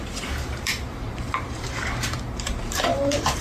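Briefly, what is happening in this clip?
Soft, scattered clicks and taps of a plastic rice paddle pressing and spreading cooked rice over a sheet of nori on a bamboo rolling mat.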